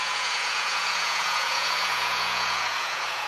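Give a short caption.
Farm tractor engines running as a parade of tractors passes.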